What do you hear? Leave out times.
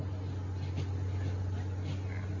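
Steady low engine drone from the parade float the riders are on, running at a slow crawl.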